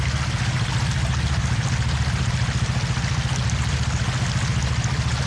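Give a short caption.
A vehicle engine idling steadily, with floodwater rushing and trickling down the trail over it.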